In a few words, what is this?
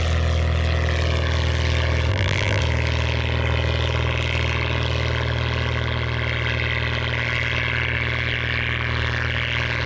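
propeller airplane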